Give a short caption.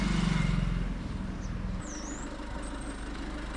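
Street traffic: motor vehicles running with a low engine rumble.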